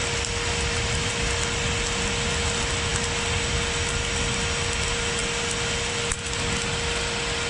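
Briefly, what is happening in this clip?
Electric blower running steadily with a constant whine, forcing air through a pipe into a charcoal grill to fan the coals alight.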